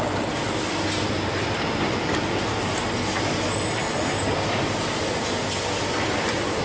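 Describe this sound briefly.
Vojta SF1500 ice cream cup-filling machine running in production, a steady mechanical hum and hiss.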